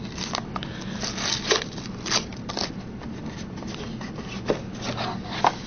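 Hands handling a trading-card box and its foil-wrapped packs. There are scattered scrapes, short sharp clicks and brief crinkles of foil.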